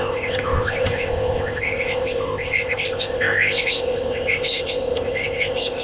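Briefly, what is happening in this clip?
Wild birds chirping and calling in short scattered notes, over a steady hum.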